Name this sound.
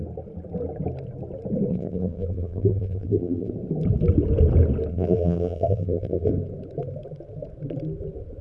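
boat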